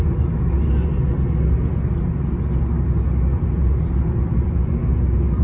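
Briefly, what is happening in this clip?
Car driving on the road, heard from inside the cabin: a loud, steady low rumble of road and engine noise.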